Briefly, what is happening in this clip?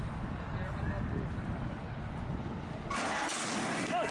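Spectators murmuring.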